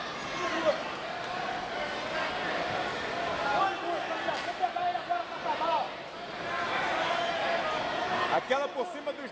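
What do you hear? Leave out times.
Many voices of a crowd talking over one another in a large, echoing gymnasium hall.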